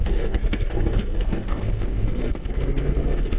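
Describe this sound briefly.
Banger racing car driving on a dirt track, heard from inside its stripped-out cabin: a loud, steady low rumble of engine and road noise with frequent knocks and rattles from the bare shell.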